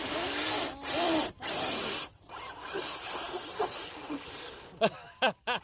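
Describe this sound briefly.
Electric motor of a radio-controlled 4x4 crawler whining, rising and falling in pitch as it is throttled on and off, with its tyres churning through wet mud.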